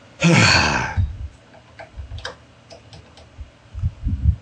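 A person's long, heavy sigh, followed by a few faint clicks and soft low thumps.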